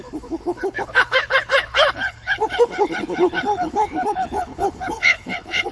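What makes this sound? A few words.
cackling calls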